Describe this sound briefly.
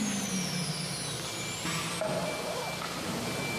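A 9 kW CNC wood router spindle whines at a steady high pitch.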